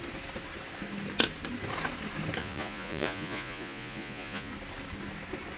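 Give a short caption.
Handling noise of drawing tools: a few light clicks and taps as a gel pen is set down and a pencil picked up on a tabletop.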